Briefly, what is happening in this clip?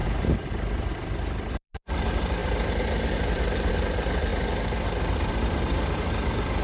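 Scania R410 tractor unit's 13-litre six-cylinder diesel engine idling steadily, with three brief dropouts to silence.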